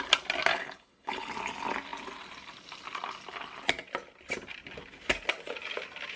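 Coffee poured over ice cubes into a plastic tumbler, the liquid rushing and the ice clicking and crackling, with a short pause about a second in. A few sharp knocks follow later as the lid and straw are fitted.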